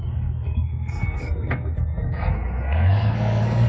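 Off-road trial truck's diesel engine pulling hard, getting louder and revving up about three seconds in as the truck noses down into a dirt obstacle.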